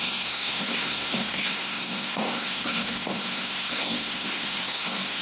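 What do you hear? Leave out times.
Sliced chayote and carrot sizzling in a hot wok, stir-fried with a metal spatula that scrapes and clinks against the pan now and then over a steady frying hiss.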